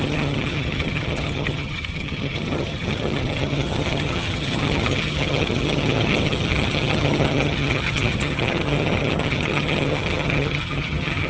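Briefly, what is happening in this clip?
Wind buffeting the microphone of a moving bicycle, over a steady gritty crunch of tyres rolling on a crushed-stone trail surface.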